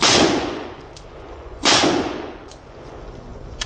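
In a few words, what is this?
rifle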